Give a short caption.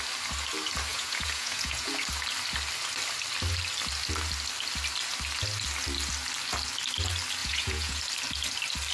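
Sliced onions sizzling and crackling in hot ghee (clarified butter) in a frying pan, frying for a tadka.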